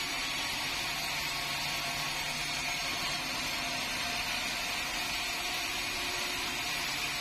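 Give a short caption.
Band sawmill running steadily while its blade saws lengthwise through a meranti log.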